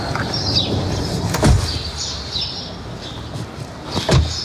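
Two car doors slammed shut, about two and a half seconds apart, with birds chirping in the background.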